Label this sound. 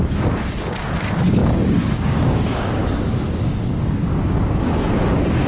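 wind noise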